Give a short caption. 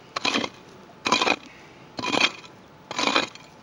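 A prospector's pick striking and scraping into hard, gravelly soil while digging out a gold-detector target.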